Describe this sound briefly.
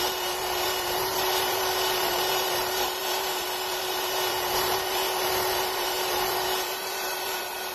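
Electric drill spinning a wire wheel brush against a boat propeller, scouring off rust and grime.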